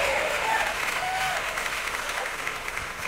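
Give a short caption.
Congregation applauding, with a few faint voices calling out.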